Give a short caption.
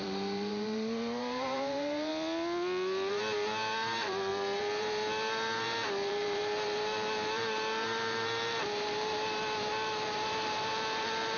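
BMW S1000RR inline-four engine heard from the bike on track. Its pitch drops as the throttle is closed, holds.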